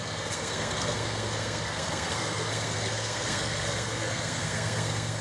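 Diesel engines of main battle tanks running as the tanks move out of their hangars: a steady, low engine drone that tapers off near the end.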